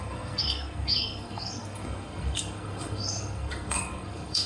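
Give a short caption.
Small birds chirping repeatedly in short high calls, some sweeping upward.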